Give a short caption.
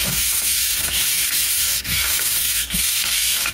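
Palms rubbing and smoothing the back of a paper sheet pressed onto a gelli plate to pull a print: a faint, soft paper hiss in repeated strokes, with a few light taps.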